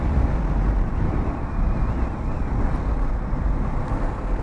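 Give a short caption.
Motorcycle riding at highway speed, its engine running under heavy wind noise on the handlebar-mounted camera's mic.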